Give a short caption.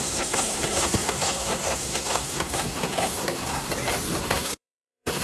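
Food frying in a pan over a high flame, a steady sizzle full of fine crackles as the pan flares.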